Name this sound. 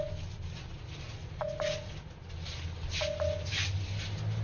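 phone alert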